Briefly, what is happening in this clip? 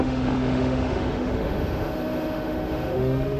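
Small outboard motor driving an inflatable dinghy, running steadily with wind and water noise.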